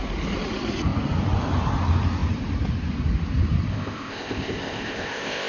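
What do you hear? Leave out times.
Outdoor city street ambience: a steady rumble of traffic with wind on the microphone.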